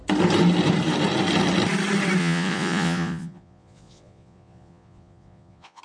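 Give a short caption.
Almond milk poured into a glass blender jug.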